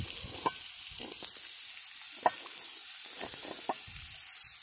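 Breaded fish frying in oil in a cast-iron skillet over a campfire: a steady sizzle with scattered crackling pops.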